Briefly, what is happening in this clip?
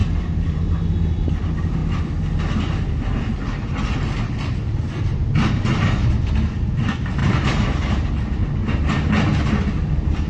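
Backhoe loader's diesel engine running steadily while its front bucket works a pile of broken concrete.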